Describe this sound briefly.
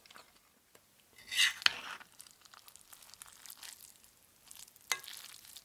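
A metal spoon scraping and clicking against an enamelled cast-iron pot as fried rice is stirred and scooped, with scattered chewing.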